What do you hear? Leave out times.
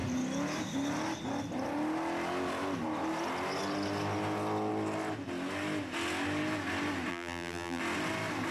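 V8 engine of a Holden Commodore held at high revs during a burnout, its pitch rising and falling again and again as the throttle is worked, with the spinning rear tyres squealing at times.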